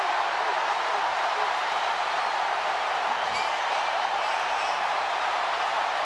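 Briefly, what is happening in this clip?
Large stadium crowd cheering, a steady wall of noise with no let-up.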